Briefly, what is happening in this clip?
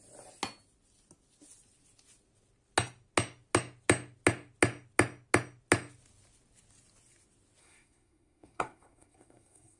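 Steel chipping hammer striking a nail in a wooden block.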